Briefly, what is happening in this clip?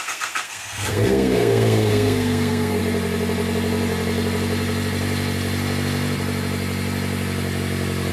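Mazda MX-5 ND 2.0-litre inline-four cold-starting through a GReddy Supreme SP axle-back exhaust.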